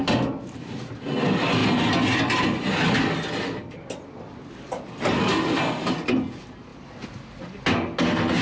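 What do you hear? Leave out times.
Aluminium scaffold tower frames and ladders being slid into a van's load bay and stacked. The sound comes in several scraping, clattering bursts of metal on metal, with sharp knocks among them.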